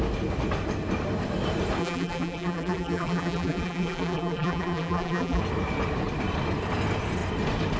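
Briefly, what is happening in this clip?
A 1920s Milan Series 1500 tram running along the street, its steel wheels clattering on the rails and its old body rattling steadily.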